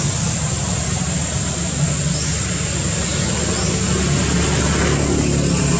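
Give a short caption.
Outdoor ambience.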